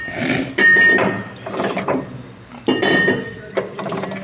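Ratchet wrench clicking in short bursts and steel tools clinking with a metallic ring as a bolt is worked inside an open gearbox casing.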